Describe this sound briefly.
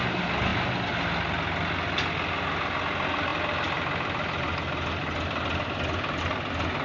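Swaraj 744 XT tractor's three-cylinder diesel engine running under load while hauling a heavily loaded trolley at walking pace.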